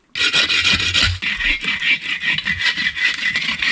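Hand bow saw cutting through a small tree trunk near its base: quick back-and-forth rasping strokes of the toothed blade through the wood, starting about a third of a second in.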